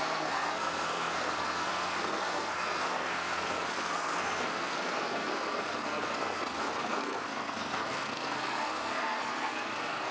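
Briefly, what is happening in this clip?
Quad bike (ATV) engine running while riding a rough dirt and mud track, heard from a camera on the bike.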